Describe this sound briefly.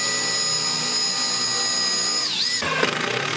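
Cordless drill running at a steady speed with a high motor whine as it bores a pilot hole into a chipboard panel.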